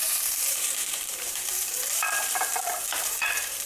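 Dried chillies and curry leaves sizzling in hot oil in a non-stick pan while a wooden spatula stirs and scrapes them, with a few sharp knocks of the spatula on the pan, the loudest about three and a half seconds in.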